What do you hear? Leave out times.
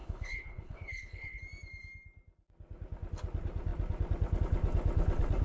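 Royal Enfield Bullet 500 EFI's single-cylinder engine running with even low pulses.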